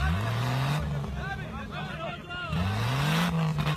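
Engine of a stripped-down off-road Jeep revving hard twice under load on a steep dirt hillclimb, each rev rising in pitch for about a second before easing off.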